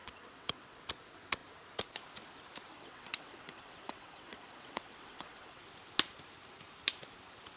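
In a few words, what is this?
clicks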